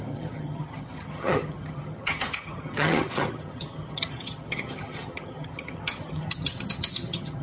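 Steel gearbox parts clinking and knocking as a transmission main shaft's gear stack is handled and worked with a metal rod: scattered sharp metallic clinks, with a quick run of clicks near the end.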